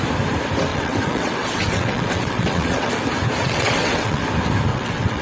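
Crinkling and rustling of crumpled packing paper and cardboard as a parcel is unpacked by hand, with a few faint crackles over a steady background hiss.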